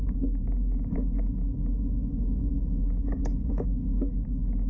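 Loud low rumble of wind buffeting a bicycle-mounted camera's microphone while riding, with scattered irregular clicks and rattles from the bike and mount.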